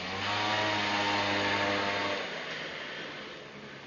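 Honda Giorno scooter passing at speed: a steady engine note that dies away about halfway through as it goes past.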